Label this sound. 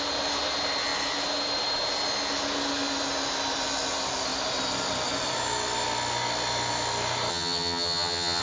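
power saw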